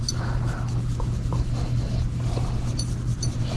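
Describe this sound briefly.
Hands rubbing and scratching a short-coated dog's fur, a soft, irregular scratchy rustle, with a steady low hum underneath.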